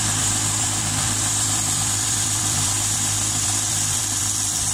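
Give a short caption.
Small bench belt sander running steadily, with a drill spinning a fishing-float body against the belt and a steady sanding hiss.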